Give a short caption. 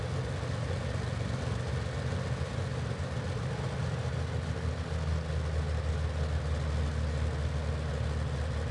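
Rolls-Royce Merlin XX V12 aero engine running steadily on a test rig through its saxophone-style exhausts.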